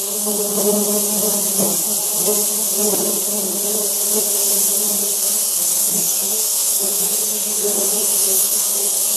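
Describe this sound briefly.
Recorded hum of a honeybee colony: many bees buzzing together in a low, pitched drone over a steady high hiss.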